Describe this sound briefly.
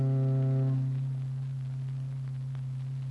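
Steady low tone sounding from the vibrating membrane whose waves heap a plastic paste into spheres.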